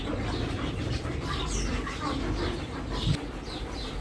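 Small birds chirping: many short, high, falling chirps, several a second, over a low background hum, with one sharp click a little after three seconds in.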